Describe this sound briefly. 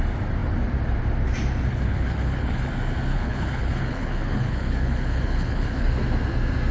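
Steady low rumble of engines and traffic across a city harbour.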